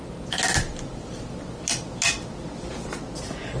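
Adhesive tape peeled off a 3D printer frame in a short, faint crackle under a second in, followed by two light clicks of handling.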